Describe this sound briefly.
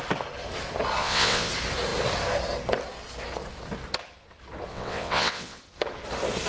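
Hockey goalie's skates and pads scraping and sliding on the rink surface as he moves across the crease, with several sharp clacks of stick on puck.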